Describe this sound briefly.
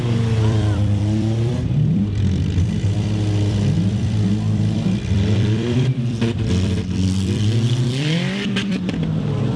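Engines of several stock compact demolition-derby cars running and revving at once, their pitches repeatedly rising and falling as the cars drive and ram each other.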